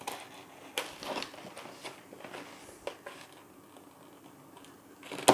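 Small metal knife scraping and slitting a cardboard box open, with light cardboard rustling and scattered small clicks, and one sharp, louder click near the end.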